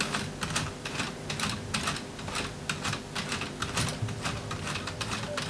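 Plastic gears of a LEGO Technic 42079 forklift clicking faintly as a hand turns the control that extends the mast and raises the forks: a steady run of small ticks, a few per second.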